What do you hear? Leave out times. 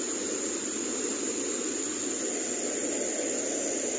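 Mountain waterfall and stream rushing steadily over rocks, with a steady high-pitched hiss above it.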